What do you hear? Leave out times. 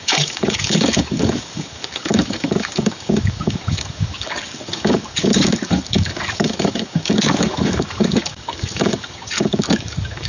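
Irregular knocks and rustles aboard a small boat as a hand line with a squid jig is worked.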